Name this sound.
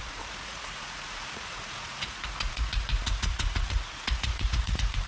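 knocking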